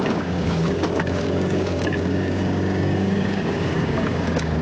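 Alfa Romeo Alfasud's flat-four engine running hard, heard from inside the cabin as the car is driven fast over a rough dirt track, with scattered knocks and rattles from the body.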